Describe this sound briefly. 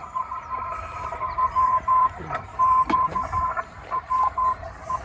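Morse code (CW) signal received on an HF amateur radio transceiver: a steady beep keyed on and off in dots and dashes over hissing band noise, heard through the radio's speaker.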